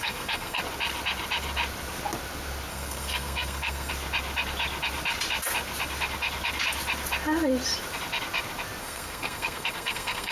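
A Bichon Frisé mother, days after whelping, panting rapidly at about three to four breaths a second, with a short pause early on. A sharp click comes about five and a half seconds in, and a short gliding voice-like sound near the end.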